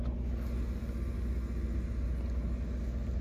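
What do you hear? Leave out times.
Steady, loud engine drone from construction machinery working on the breakwater, an even low hum with a stack of overtones that holds constant pitch throughout.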